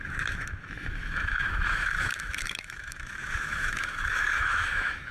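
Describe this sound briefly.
Slalom skis carving and scraping on firm summer snow.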